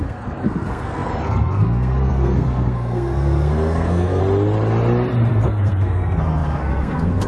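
Car engine accelerating over road noise, heard from inside the moving car. About one and a half seconds in, its hum starts rising slowly in pitch, then levels off.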